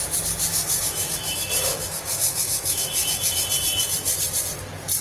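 Grated potato deep-frying in hot oil in a steel kadhai, sizzling steadily with a fine crackle; one short clink about five seconds in.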